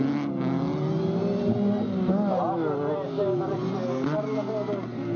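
Autocross special race cars racing on a dirt track, their engines revving up and falling back repeatedly, several engine notes overlapping.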